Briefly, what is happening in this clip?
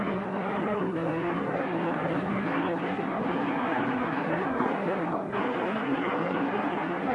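Propeller aircraft engines running in a steady, dense drone on a muffled old film soundtrack.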